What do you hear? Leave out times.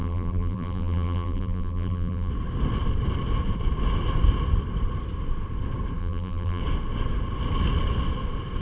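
Yamaha 70 hp outboard motor running under way, with water rushing from the wake.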